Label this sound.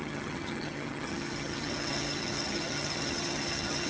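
lathe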